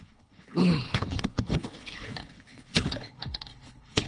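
Metal clinks and knocks of a socket wrench and steel clutch parts as the clutch basket nut of an IZh Jupiter 5 engine is tightened, with a brief falling tone about half a second in.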